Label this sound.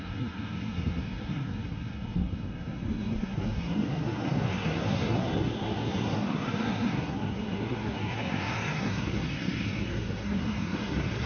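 jet engine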